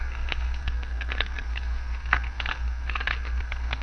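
Computer keyboard being typed on in quick, irregular keystrokes, over a steady low electrical hum.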